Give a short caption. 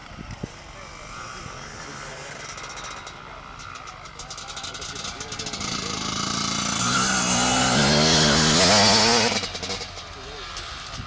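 Motocross motorcycle engines on a snow track.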